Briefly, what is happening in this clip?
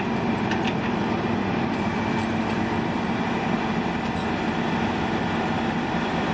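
Heavy rotator wrecker's diesel engine running steadily, powering the boom hydraulics while it lowers a suspended forklift.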